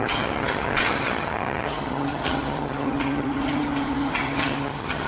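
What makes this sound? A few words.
metal bracket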